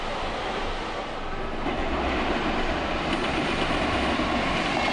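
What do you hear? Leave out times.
Freight train passing through, a continuous rail rumble.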